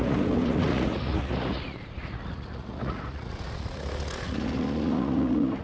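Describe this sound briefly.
Rieju MR 300 Pro two-stroke enduro motorcycle engine under load, the throttle opened in about five bursts with the pitch rising and falling between them as the bike is ridden over a dirt track.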